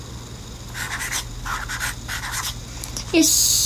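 Pen writing on a small paper notepad: short scratchy strokes in bursts, followed near the end by a sudden louder rustling burst of paper handling.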